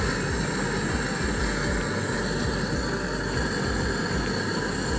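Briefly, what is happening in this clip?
Hose-fed gas brazing torch burning with a steady flame hiss, heating a copper pipe joint on a refrigerator compressor for brazing.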